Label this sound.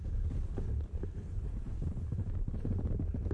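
wind noise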